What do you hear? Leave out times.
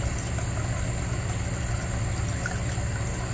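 Steady trickle of running water with a low, even hum underneath and a faint steady high tone above it.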